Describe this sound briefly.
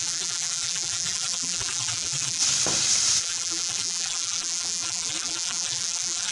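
Chopped onions frying in hot sunflower oil in a nonstick pan, sizzling with a steady hiss while a silicone spatula stirs them.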